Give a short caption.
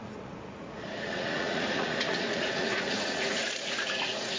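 Chinese cleaver chopping onions on a cutting board.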